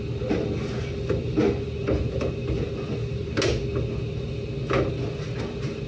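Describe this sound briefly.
Scattered light knocks and clacks of tortilla-making work, about half a dozen spread irregularly.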